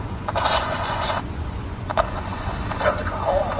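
Panasonic pocket radio used as a spirit box, sweeping the band: short bursts of static and chopped-off scraps of broadcast, with a longer rush of hiss about half a second in and brief fragments of voice near the end, which the presenter reads as "we have to go home".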